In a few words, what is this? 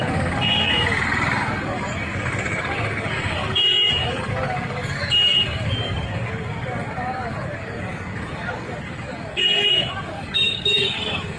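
street traffic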